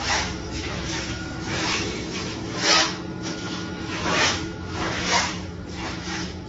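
Soft scuffing footsteps on a hard floor, one every second or so and a little uneven, the loudest about three seconds in, over a faint steady hum.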